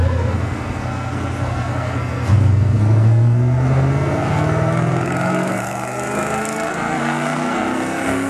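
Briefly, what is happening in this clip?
1994 Lincoln Mark VIII's 4.6-litre DOHC V8 making a full-load pull on a chassis dyno.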